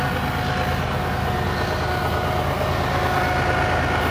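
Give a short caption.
Distant diesel locomotives (two GE ES44ACs and an EMD SD70MAC) working under load as they haul a loaded coal train up a grade: a steady low engine drone that grows slowly louder as the train approaches.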